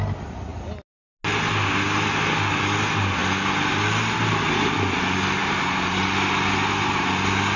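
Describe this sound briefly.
Off-road 4x4 engines running and revving under load in mud, the pitch rising and falling.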